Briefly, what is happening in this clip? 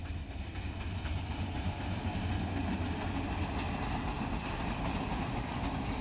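A Bangladesh Railway EMD diesel locomotive and its string of passenger coaches running past at close range, a steady rumble of wheels on rail with clickety-clack.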